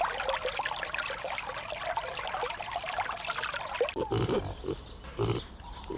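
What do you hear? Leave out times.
A small stream rushing over stones.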